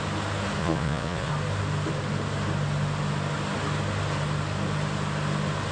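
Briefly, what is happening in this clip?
A passenger ferry's engines running with a steady low drone, heard on board, under a constant wash of wind and water noise.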